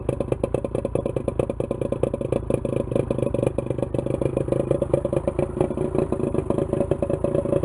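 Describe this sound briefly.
1973 Johnson 50 hp two-stroke outboard motor running steadily on a garden-hose water supply, its speed holding even throughout.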